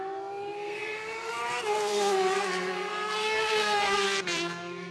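Racing motorcycle engine at high revs passing by flat out, its note climbing and getting louder, loudest between about two and four seconds in. About four and a half seconds in there is a single sharp crack with a momentary drop, after which the note is lower and fades away.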